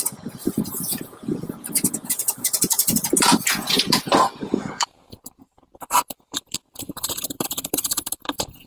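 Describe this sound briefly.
Sheets of white paper being handled on a table: sliding, rustling and crinkling.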